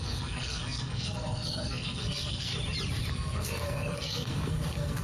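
Small birds chirping and twittering, many short quick calls, over a low steady hum.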